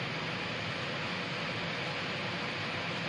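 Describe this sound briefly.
Steady rain falling on brick paving and garden plants: an even hiss that holds the same strength throughout.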